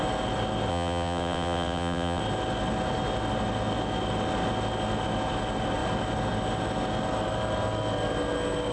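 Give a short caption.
Helicopter turbine engines and rotor running steadily, heard from inside the cabin while still on the ground, a mix of steady whines over a low hum.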